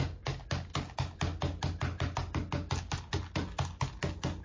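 Small Cinnamoroll scissors snipping rapidly and steadily, about four to five sharp clicks a second, cutting up the pink packing inside a plastic blind-box case.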